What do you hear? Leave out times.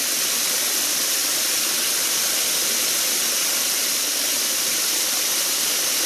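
Vibratory tumbler for polishing gemstones running, its bowl of abrasive pellets churning with a steady, even hiss.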